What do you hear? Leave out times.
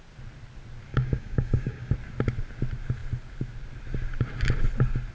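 Riding fast through deep powder snow, heard from a body-mounted camera: a steady low wind rumble on the microphone and the swish of snow, with many sharp knocks and taps from the gear.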